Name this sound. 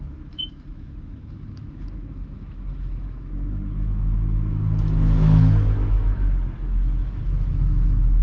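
vehicle engine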